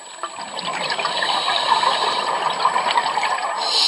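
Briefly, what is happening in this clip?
Scuba diver breathing through a regulator underwater.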